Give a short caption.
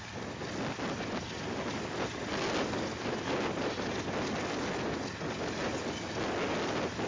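Diesel freight locomotives running as the train pulls past.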